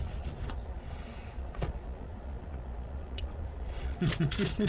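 Baseball trading cards being handled and flipped: faint scattered clicks over a low steady hum, then a quick run of louder rustles about four seconds in.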